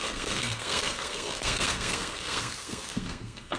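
White plastic mailer bag rustling and crinkling as a box is pulled out of it, with one sharp knock about a second in.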